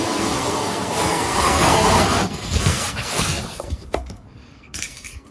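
Cardboard scraping and rustling as an inner guitar box is slid out of its outer shipping carton: a steady rough scrape for about three seconds, then softer rustles and a few light knocks of handling.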